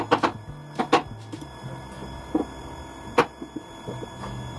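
Claw hammer driving nails into a plywood chair frame: sharp, ringing blows, several in quick succession at the start, then a couple about a second in and single blows later.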